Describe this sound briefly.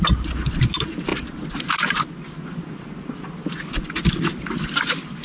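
Clicking, tapping and rattling of hard plastic parts and small hand tools as a plastic gear housing and small motor are fitted together by hand.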